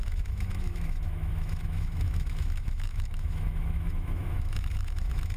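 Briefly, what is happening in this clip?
Mazda Miata driving at speed: a heavy, steady low rumble of road and wind noise, with an engine note that rises and falls a few times.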